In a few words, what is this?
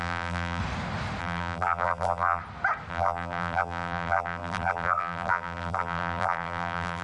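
dog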